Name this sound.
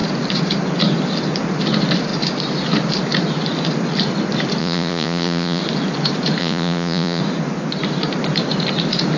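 hand tool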